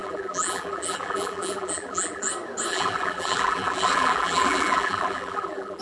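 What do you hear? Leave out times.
A brushless electric motor driven by an open-source VESC speed controller, whining as it speeds up and slows under throttle.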